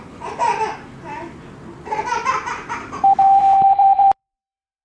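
A baby babbling and laughing, with no words, followed about three seconds in by a loud, steady high-pitched tone lasting about a second; then the sound cuts off suddenly.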